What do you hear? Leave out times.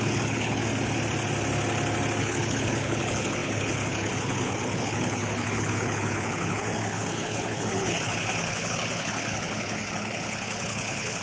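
Diesel tractor engines running steadily under load as one tractor tows another out of the mud on a chain.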